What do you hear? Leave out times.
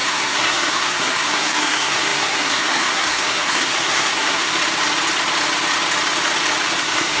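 Cover stitch machine running steadily at speed, top-stitching the edge of a hood.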